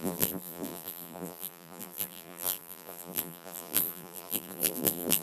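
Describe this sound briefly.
Riding a cantering horse, heard from the saddle: a run of irregular clicks and knocks from the gait and the jostled handheld recorder.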